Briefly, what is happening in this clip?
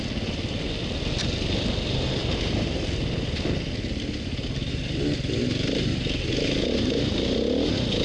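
On-board sound of a KTM 450 single-cylinder four-stroke dirt bike engine running as the bike is ridden, with about a dozen sharp knocks and clatters scattered through it.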